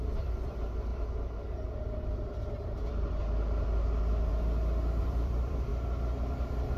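Volvo B9TL double-decker bus under way, heard from inside the passenger saloon: its six-cylinder diesel engine and drivetrain give a steady deep rumble with road noise, and a faint whine above it.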